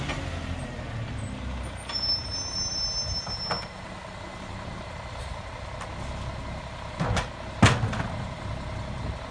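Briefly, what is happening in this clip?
Diesel engines of old Mack garbage trucks idling and revving up to drive the hydraulics.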